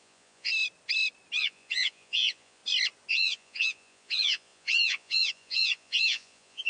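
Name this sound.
animal call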